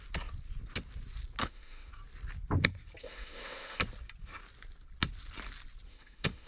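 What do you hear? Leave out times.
Food preparation by hand: a kitchen utensil knocking and scraping against cookware in an irregular run of sharp clicks and knocks.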